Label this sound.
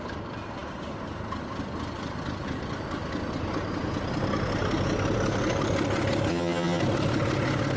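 diesel locomotive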